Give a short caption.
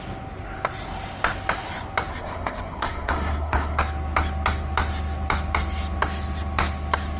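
Chalk writing on a chalkboard.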